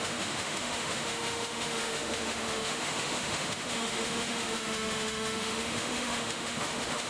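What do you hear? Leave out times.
Volvo EC210B excavator's six-cylinder diesel running steadily while the arm and bucket work, its drone wavering slightly in pitch over a constant rumble.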